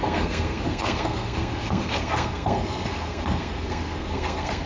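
Scattered thuds and slaps of taekwondo free sparring: padded kicks and punches landing on foam sparring gear and feet on the carpeted floor. About seven separate hits, the loudest a little past halfway.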